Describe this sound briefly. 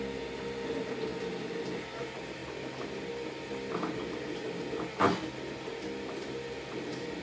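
Velleman Vertex K8400 3D printer printing: its stepper motors whir in short runs that keep changing pitch as the print head moves, over a steady fan hiss.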